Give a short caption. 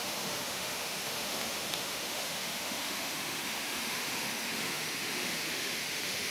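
Tall waterfall dropping from a cliff onto rocks, together with the rocky stream below it: a steady rushing of falling and flowing water.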